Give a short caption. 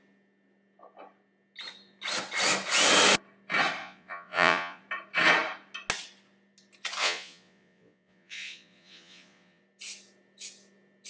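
Compressed air from a blow gun on a shop air hose, let out in about a dozen short hissing bursts of uneven length.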